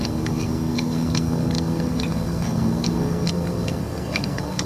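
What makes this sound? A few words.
ticking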